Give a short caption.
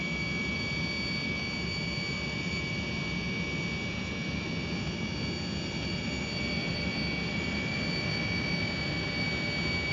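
Tupolev Tu-154's jet engines at takeoff power, heard from inside the cabin through the takeoff roll and lift-off: a steady rumble with a high, even whine over it.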